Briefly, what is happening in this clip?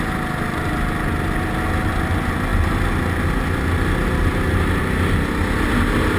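Go-kart engine running hard at varying throttle, heard from on board with wind noise, its pitch rising and falling.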